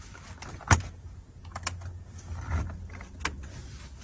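Scattered clicks and taps from keystrokes on a Chromebook laptop's keyboard, with one sharper click about a second in.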